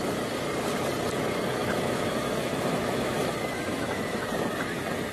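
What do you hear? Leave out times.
Honda CB250R's single-cylinder engine running steadily at low speed, with tyre and wind noise on a gravel track, heard faintly through a helmet-mounted camera microphone.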